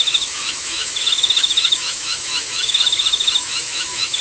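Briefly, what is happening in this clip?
Night chorus of insects and frogs.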